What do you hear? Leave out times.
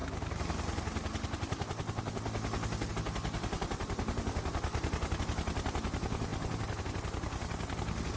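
Helicopter in flight: rotor blades chopping in a rapid, steady beat over a low steady drone.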